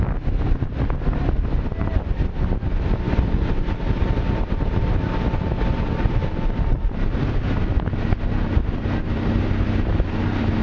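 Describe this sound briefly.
A tow boat's engine running steadily at speed, with heavy wind buffeting the microphone.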